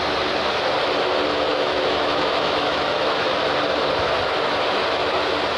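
Steady background hiss with a faint low hum running evenly throughout, with no speech.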